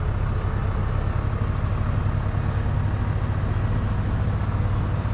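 Chevrolet Avalanche's V8 running steadily under throttle as its rear wheels spin in mud, the truck stuck and trying to drive out while a tow strap pulls it.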